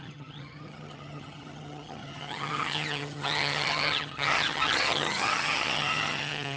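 Traxxas Rally VXL RC car's brushless electric motor whining, its pitch rising and falling repeatedly as it accelerates hard and lets off. The whine peaks about two to five seconds in as the car comes close, with the hiss of its tyres churning through snow.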